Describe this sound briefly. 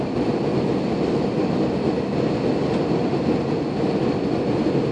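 Steady cabin noise inside a jet airliner in flight: a constant rumble of turbofan engine and rushing airflow, with faint steady whining tones above it.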